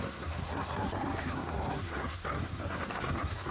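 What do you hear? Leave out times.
Long-tail boat under way: the engine's steady drone beneath wind buffeting the microphone and water rushing past the hull.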